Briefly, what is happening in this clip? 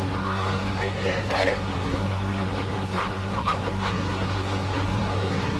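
Loud, steady cabin noise of the Atlas Angel jump plane in flight: the engines drone low and constant, with rushing air over them.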